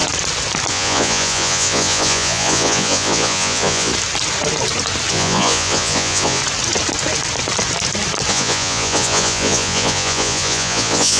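Steady outdoor hiss with many irregular sharp ticks and taps scattered through it.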